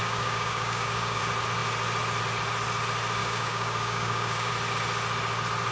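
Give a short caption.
Fairmont Tamper track machine's diesel engine idling steadily.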